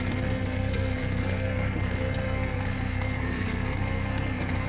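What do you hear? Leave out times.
Engines idling steadily at an even pitch: a Honda CBR600 sport bike and the small petrol engine of an FG large-scale RC model car.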